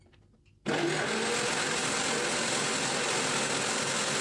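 Countertop blender switched on about a second in and running steadily, blending eggs, cheese and oil into mayonnaise while oil is poured into the jar.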